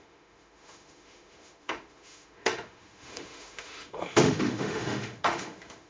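Plastic CRT TV chassis with its circuit board being handled and shifted: a few sharp knocks, then a louder scraping rattle from about four seconds in.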